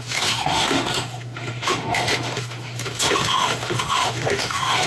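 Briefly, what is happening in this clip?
Powdery frozen ice crunching as chunks are squeezed and crumbled in the hands, in a run of uneven crackly bursts with short pauses between.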